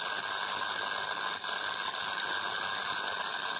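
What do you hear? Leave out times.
Argon plasma discharge in a homemade magnet-ring ion drive, fed about 4400 volts from two microwave oven transformers through a 10 kV rectifier and a 50 microfarad capacitor. It gives a steady, rapid crackling hiss: the pulsed 'ratchet' discharge of the ionized gas.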